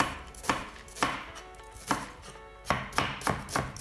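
Kitchen knife slicing through half an onion on a wooden cutting board. Each cut ends in a knock on the board, about two a second at first and quicker in the second half.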